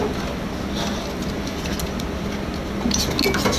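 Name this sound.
handling noise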